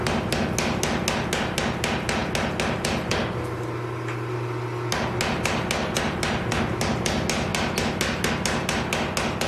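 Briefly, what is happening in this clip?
Power hammer pounding a red-hot Damascus steel billet at welding heat in three runs of rapid, even blows, forge-welding the stacked layers into one bar.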